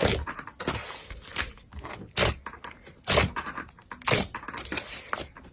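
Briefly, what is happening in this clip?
Hands squeezing and folding slime. First comes a dense crackling rustle of slime packed with foam beads.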